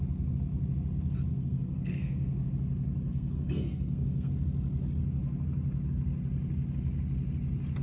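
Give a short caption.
An engine running steadily with a low, even drone, with a few light knocks over it.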